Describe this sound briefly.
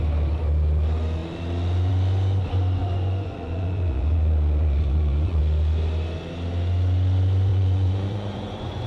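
BMW K1100LT's inline four-cylinder engine running under way, its pitch rising and falling several times with brief dips in loudness as it pulls and eases off, over a steady low rumble.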